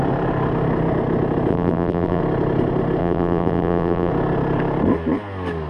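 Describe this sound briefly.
Enduro dirt bike engine revving up and down while riding.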